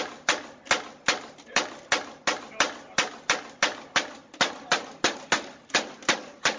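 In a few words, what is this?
Gatling gun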